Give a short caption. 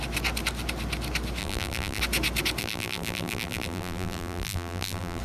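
Coin scraping the coating off a paper lottery scratch-off ticket in rapid back-and-forth strokes, with a few short pauses.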